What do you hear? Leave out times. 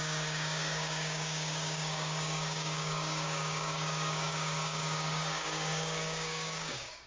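Rapid Release Pro 2 handheld vibration therapy device running against a person's back: a steady electric buzz at one even pitch.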